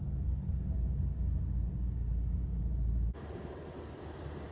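Truck on the move: a steady low rumble of engine and road noise. About three seconds in it cuts abruptly to a thinner, hissing road noise.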